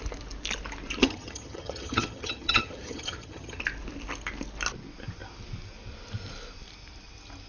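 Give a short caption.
Wet chewing and lip-smacking of people eating chicken fried rice by hand: many sticky mouth clicks.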